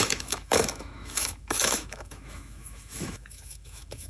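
Small sharp clicks and taps of art supplies handled on a tabletop as gouache is put out from a tube: three clicks in the first two seconds, then faint rustling and a softer tap past three seconds.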